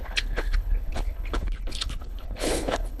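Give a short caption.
Close-miked eating of wide, flat noodles in chili sauce: slurping and chewing, with chopsticks clicking and scraping against a glass bowl. A few louder slurps stand out among many small clicks and mouth sounds.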